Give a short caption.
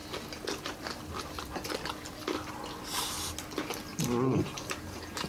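Mouth sounds of close-miked eating: crunching and chewing on crispy fried pork (pork pinakupsan), with many small sharp clicks of lips and fingers and a faint steady hum underneath.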